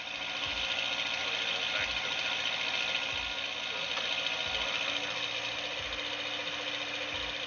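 Machinery running steadily: an even mechanical drone with a low hum, with a soft low thump about every second and a bit.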